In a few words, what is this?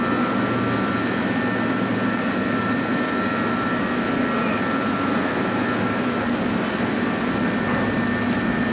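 boat horn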